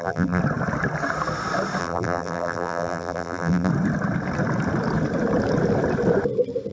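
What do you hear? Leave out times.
Underwater recording of a scuba diver's regulator and exhaled bubbles, rushing and gurgling in surges.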